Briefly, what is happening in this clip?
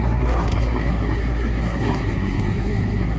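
Diesel engine of heavy earthmoving machinery running steadily.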